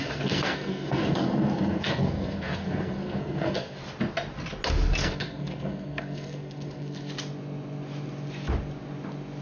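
Knocks, clicks and rattles of a wheeled suitcase and backpack being handled and set down, with a heavy thump about four and a half seconds in and a lighter one about eight and a half seconds in, over a low steady hum that stops near the end.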